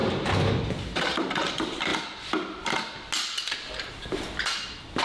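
Irregular sharp clicks and knocks of hand tools as a number plate is fastened to the back of a scooter.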